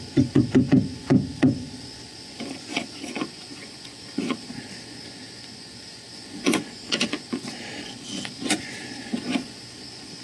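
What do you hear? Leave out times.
Hammer tapping the U-shaped retaining clip into a rear brake hose bracket.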